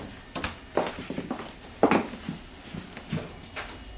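Footsteps on a hard floor: about six irregular, sharp knocking steps, the loudest about two seconds in.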